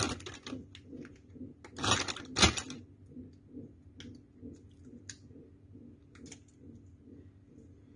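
Plastic wrapping on a Kewpie mayonnaise squeeze bottle crinkling as it is cut and pulled off, with two louder rustles about one and a half to two and a half seconds in. After that, quieter scattered clicks as the soft bottle is squeezed.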